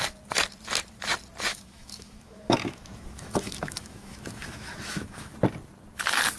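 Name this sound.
salt grinder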